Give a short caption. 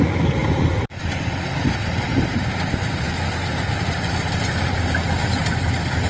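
Kubota DC-105X rice combine harvester running under load as it cuts and threshes, a steady diesel drone.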